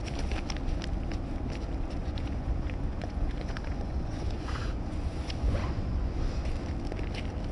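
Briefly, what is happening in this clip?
Wind buffeting the microphone: a steady low rumble, with scattered small clicks and rustles over it.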